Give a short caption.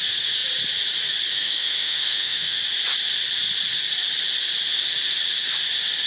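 A steady, loud chorus of insects making one continuous high drone that does not let up.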